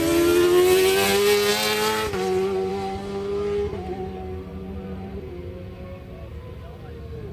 MCN Superbikes Qualifying ... Abbey ... Silverstone ... one point stereo mic to minidisk ... warm sunny day ...
Towcester, UK, 19 June 1999